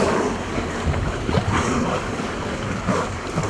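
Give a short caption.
Wind on the microphone and sea noise aboard a small boat, with a few short rushing bursts.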